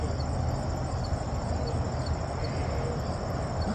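Steady high-pitched insect chorus of crickets, with faint chirps repeating about twice a second and a low rumble underneath.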